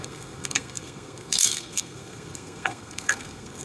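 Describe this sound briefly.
Split firewood pieces and sticks being set down and knocked against each other and a metal tin on a bed of coals: scattered sharp knocks and clacks.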